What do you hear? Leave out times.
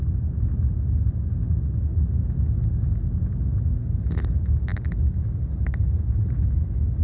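Inside the cabin of a 2003 BMW 318i (E46) on the move: a steady low rumble of the four-cylinder engine and the tyres on the road.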